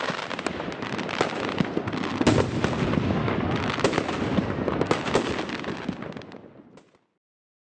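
Large fireworks display: a dense rattle of crackling with many sharp bangs from bursting effects. It dies away about six seconds in and cuts to silence about a second later.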